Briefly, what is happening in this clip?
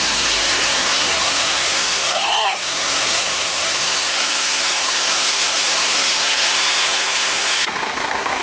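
Wet concrete sliding down a concrete mixer truck's chute with a loud, steady rushing noise.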